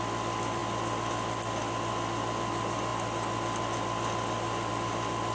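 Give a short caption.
Steady hum and hiss of a running fan-type appliance, with a steady mid-pitched whine.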